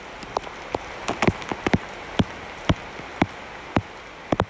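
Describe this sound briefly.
Heavy rain falling with a steady hiss.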